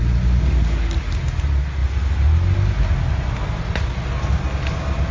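UAZ-469 off-roader's engine running steadily at a low note as the vehicle crawls slowly over rough ground. A single sharp click about three and a half seconds in.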